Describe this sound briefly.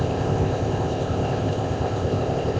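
Electrolux LF10 top-loading washing machine spinning its tub on the spin cycle.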